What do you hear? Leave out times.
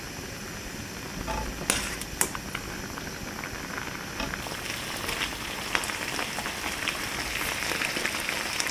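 Food sizzling as it fries in a hot pan, with a few sharp knocks of a utensil.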